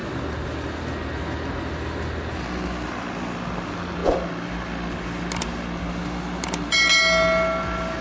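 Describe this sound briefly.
500 W Noon East electric blender motor running steadily while blending a green smoothie.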